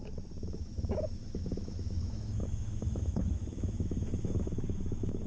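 A steady high-pitched insect drone whose pitch steps up about two and a half seconds in, over a constant low rumble with a fine crackle.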